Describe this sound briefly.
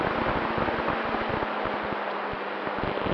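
Radio-controlled Cessna 188 model airplane in flight, heard from its onboard camera: a loud, steady engine drone buried in heavy wind rush on the microphone.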